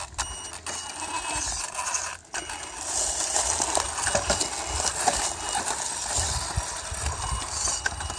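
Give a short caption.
Axial Yeti radio-controlled truck's electric motor and gear train whining on and off as it crawls, with its tyres knocking, scraping and rattling over loose wooden planks.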